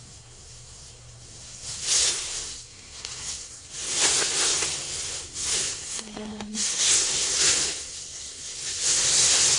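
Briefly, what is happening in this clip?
Plastic trash bags rustling and crinkling in irregular bursts as they are handled and pulled open by hand.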